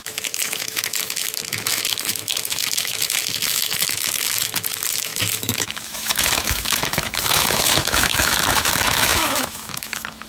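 Black plastic postal mailing bag crinkling and rustling as it is pulled open by hand, a dense crackle that is heaviest about two-thirds through and eases near the end.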